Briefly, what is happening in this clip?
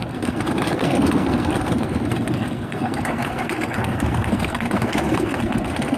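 A loft of domestic pigeons cooing steadily, with scattered sharp clicks and wing flaps as birds are driven out of their wire cages with a stick.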